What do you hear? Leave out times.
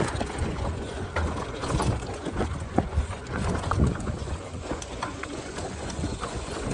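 Mountain e-bike rolling fast over a rough dirt trail: a continuous rumble of tyres on the ground with frequent knocks and rattles as the bike jolts over bumps.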